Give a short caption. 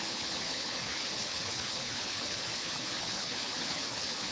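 Garden fountain: several tall water jets splashing steadily into a pool, a constant even rush of falling water.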